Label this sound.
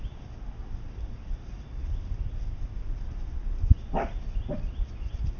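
outdoor ambience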